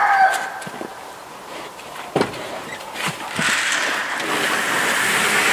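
Dry pig feed poured from a plastic bucket into a wooden feeder box: a steady hissing rush lasting a couple of seconds, starting about three and a half seconds in. A single sharp knock comes a little before it.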